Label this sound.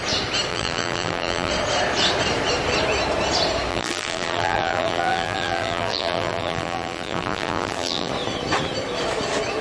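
air rifle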